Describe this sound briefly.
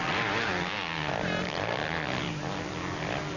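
Motocross bike engines revving up and down as riders race along the track, the pitch rising and falling with the throttle.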